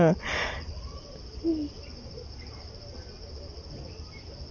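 Crickets trilling, a steady high-pitched drone that goes on without a break.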